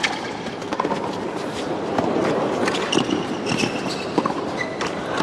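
Tennis rally on a hard court: racket strikes on the ball and short high squeaks of sneakers on the court. Crowd noise swells near the end as the point finishes.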